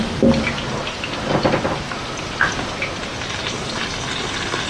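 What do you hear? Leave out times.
Chicken cutlets frying faintly in a pan, with scattered light crackles.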